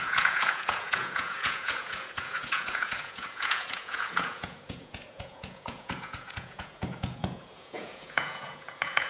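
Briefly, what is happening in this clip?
Silicone spatula pressing and scraping buttered digestive biscuit crumbs into an aluminium foil pie tin.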